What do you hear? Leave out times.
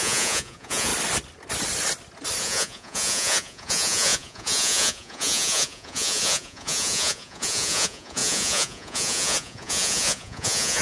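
Yeswin YBP-10B5S bolt parts former, a multi-station cold forming header, running in production.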